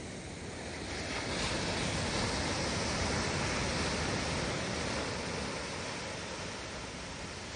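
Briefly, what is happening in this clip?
Ocean surf rushing steadily on a rough, windy beach, with wind on the microphone.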